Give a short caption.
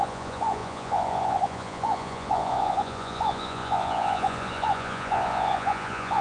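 Wildlife sounds.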